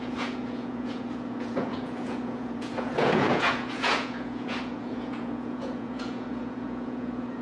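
Plastic gallon milk jug being handled and opened: a few light clicks, then a short burst of crackling and scraping at the cap about two and a half seconds in, with a smaller one a second later. A steady low hum underneath.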